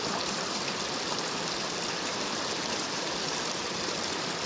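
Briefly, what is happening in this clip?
Small forest brook rushing and splashing steadily as it tumbles in a shallow cascade over stones, roots and fallen leaves.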